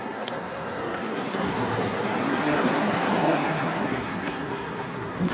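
An SUV driving past on a paved road, its tyre and engine noise swelling to a peak about three seconds in and then fading as it moves away.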